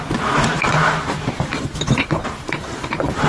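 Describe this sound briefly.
Wooden spoon pressing spiced cucumber pickle pieces down tightly in a glass jar to leave no air gaps: irregular clicks and taps of wood against glass, with scraping and crunching of the pieces in a few longer spells.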